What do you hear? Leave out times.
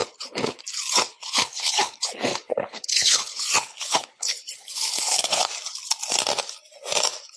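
Freezer frost and ice crunching.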